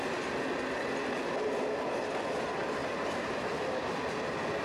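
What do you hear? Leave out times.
Freight train of tank cars, covered hoppers and gondolas rolling steadily past: continuous noise of steel wheels on rail.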